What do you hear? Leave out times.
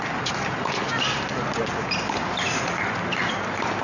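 Tennis rally.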